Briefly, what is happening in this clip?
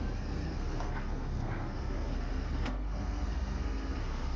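SANY SY215C crawler excavator's diesel engine running steadily under hydraulic load as the arm and bucket are moved, with a few sharp knocks.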